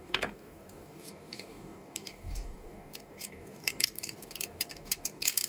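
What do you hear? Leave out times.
Small, irregular clicks and ticks of tweezers and plastic parts as an opened ROCCAT Kain 202 mouse is taken apart, its circuit board being worked loose from the shell.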